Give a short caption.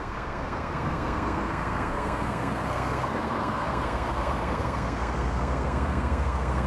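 A tram, heard from inside, pulls away from a stop and gathers speed. A high motor whine glides up and down in pitch while it accelerates, over a steady rumble from the wheels on the rails.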